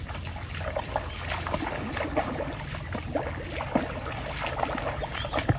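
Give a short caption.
Grass and brush rustling and crackling underfoot and by hand, with a couple of sharper snaps, over a steady low rumble.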